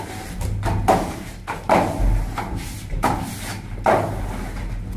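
Plastering floats pressed and scraped against wet gypsum plaster along a beam's edge: four short, sharp strokes about a second apart.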